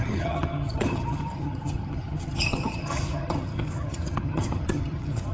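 Tennis ball knocks on a hard court: several sharp, scattered impacts of ball on racket and court, the loudest about half a second in and another about four and a half seconds in.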